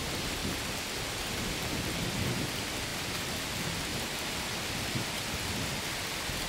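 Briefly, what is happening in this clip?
Steady rain with thunder.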